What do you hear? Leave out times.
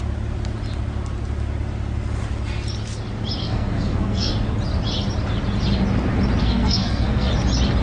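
Outdoor ambience.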